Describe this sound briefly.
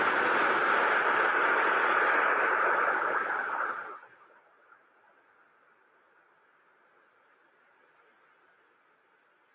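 Outdoor ambience from the soundtrack of a video artwork played over a screen share.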